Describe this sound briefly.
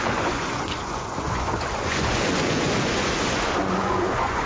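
Steady rush of sea waves and wind, with a low rumble underneath.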